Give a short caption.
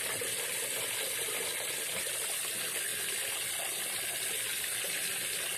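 Kitchen tap running steadily into a pot of rice in a stainless steel sink, topping up the rinsed rice with cooking water.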